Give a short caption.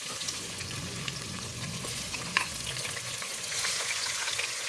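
Raw chicken pieces sizzling in hot oil in a metal pot while a metal slotted spatula stirs and scrapes them, searing the meat until it turns white.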